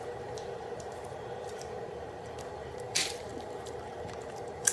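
Small dog chewing sunflower seeds, with a few sharp cracks as the shells break: one at the start, one about three seconds in and one near the end. A steady hum runs underneath.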